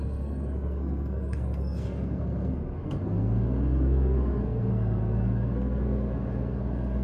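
City bus engine running under way, heard from aboard the bus. About three seconds in its pitch rises as the bus accelerates, holds steady, then drops and climbs again near the end as the automatic transmission shifts gear.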